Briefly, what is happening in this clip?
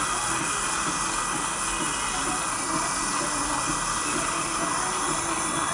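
Dental saliva ejector suction running in the patient's mouth, a steady hiss with a faint thin tone above it.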